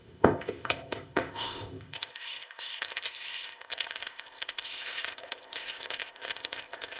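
Metal spoon stirring a thick cream-cheese batter in a ceramic bowl: faint, repeated scraping strokes against the bowl with occasional clicks of metal on ceramic.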